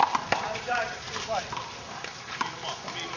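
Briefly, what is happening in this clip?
Rubber handball rally: sharp smacks of the ball being hit by hand and slapping the concrete wall and pavement, mixed with sneaker footsteps, scuffs and players' voices.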